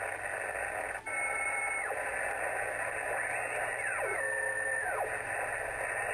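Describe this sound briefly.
A Yaesu HF transceiver's speaker gives a loud, steady hiss of interference in sideband mode, with a few short whistles and sliding tones as it is tuned across the 40, 30 and 20 m bands. The noise holds the S-meter around S9 and makes HF operation impossible.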